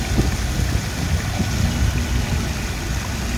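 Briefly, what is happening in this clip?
Public fountain's water jet splashing into its stone basin: a loud, steady rushing noise.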